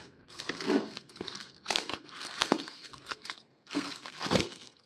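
Thin plastic courier mailer bag crinkling and tearing as hands pull its sealed top open, in several irregular rustling bursts.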